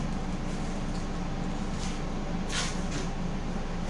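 Steady low machine hum in a workshop. About three seconds in comes a short scrape as tools are handled on a plywood workbench, followed near the end by a light click.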